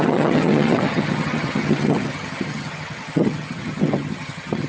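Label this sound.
wind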